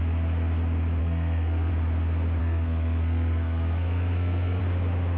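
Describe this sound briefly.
Airboat's Lycoming aircraft engine and propeller running steadily at cruising speed, a loud deep drone with a rushing noise over it.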